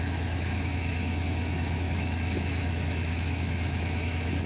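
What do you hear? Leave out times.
Diesel locomotive hauling a passenger train, its engine running steadily with a deep hum, heard from an open coach window together with the train's running noise.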